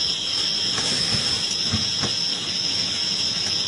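Insects trilling in one steady, high-pitched drone, with a few faint knocks behind it.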